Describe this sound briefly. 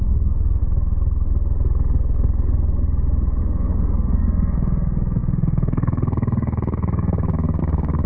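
Engine noise from a dirt bike and a low-flying aerobatic propeller biplane.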